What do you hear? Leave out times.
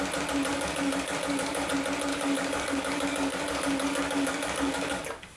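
Olimatic 4000 household sewing machine running, its motor humming under a rapid, even ticking of the needle stroke as it sews a stretch-stitch seam.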